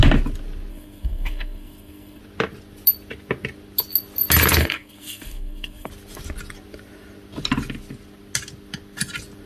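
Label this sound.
power drill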